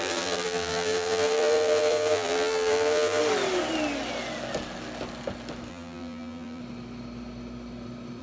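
Bissell PowerForce Helix upright vacuum cleaner's motor running with a steady whine. About three seconds in it is switched off and winds down, its pitch falling as it spins to a stop, leaving a faint steady hum.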